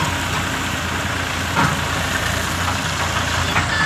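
Diesel engines of a Hyundai crawler excavator and a dump truck running steadily at a distance, under a steady hiss, with two faint knocks: one at the start and one just under two seconds in.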